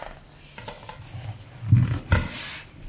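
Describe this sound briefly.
A ceramic plate is handled and turned over on a cloth-covered table: soft rubbing and shuffling.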